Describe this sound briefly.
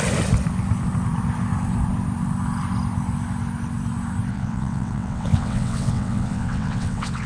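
Muddy water splashing and pouring as a plastic basin scoops it up and throws it out of a shallow ditch. The ditch is being bailed dry to catch fish.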